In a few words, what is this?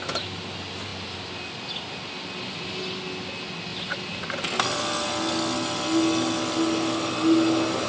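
air conditioner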